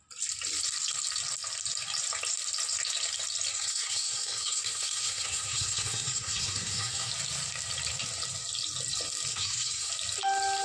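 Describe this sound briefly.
Sliced onions sizzling steadily in hot oil in an aluminium pressure cooker.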